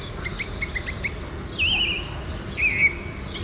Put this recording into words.
Пение птиц, насекомые. Звуки производства и утренний шум улицы